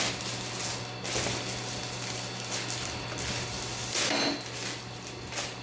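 Clear plastic wrapping crinkling as a dartboard panel is pulled out of its bag, with a few hard knocks as the panel bumps about. There is a sharp knock at the start, and the loudest clatter comes about four seconds in.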